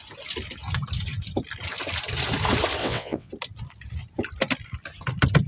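Water sloshing and splashing in and around a small wooden outrigger boat, with scattered knocks and clicks as a plastic bucket is handled in the hull; the splashing is densest about one and a half seconds in.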